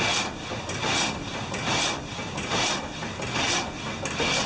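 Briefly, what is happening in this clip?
A 1796 water-powered up-and-down frame saw cutting a pine log.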